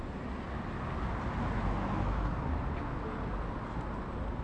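Street traffic noise with a low rumble, and a passing vehicle swelling and fading in the middle.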